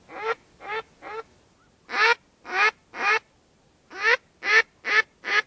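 A mouth-blown duck call imitating a mallard hen, giving a string of about fourteen quacks to lure ducks in to the decoys. Three softer quacks come first, then three long, loud ones, then a quicker run of eight shorter quacks.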